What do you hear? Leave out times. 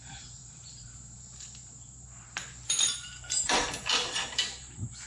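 Wrench and nuts clinking against the metal exhaust flange as the muffler joint is tightened by hand.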